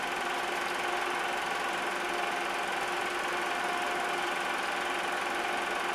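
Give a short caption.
Super 8 film projector running: a steady mechanical whir with a few held tones, unchanged throughout.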